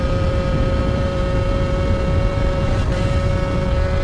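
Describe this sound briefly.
Moped's small two-stroke engine running at steady high revs under way, holding an even, high-pitched note, over a low rumble of wind on the microphone.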